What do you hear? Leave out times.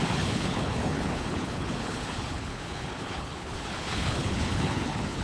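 Heavy sea surf breaking in white foam against a concrete pier and stepped seawall, a steady rushing that swells and eases as each wave comes in.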